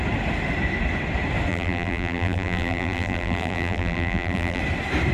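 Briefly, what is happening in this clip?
Freight train wagons rolling past on steel rails.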